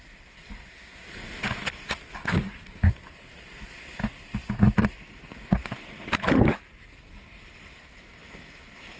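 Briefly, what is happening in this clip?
Sea waves splashing and breaking against a lava-rock shoreline where molten lava pours into the ocean, with scattered sharp cracks and pops.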